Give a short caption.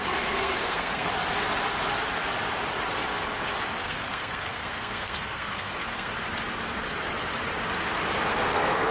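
Steady rain falling on a wet road, an even hiss with a few faint drip ticks.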